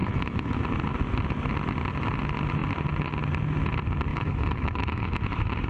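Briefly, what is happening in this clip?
Bandolero race car's Briggs & Stratton engine running steadily, heard from inside the cockpit.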